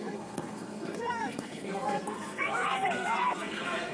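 Indistinct voices calling out across a soccer field, several at once, louder from about two and a half seconds in, with one sharp click about one and a half seconds in.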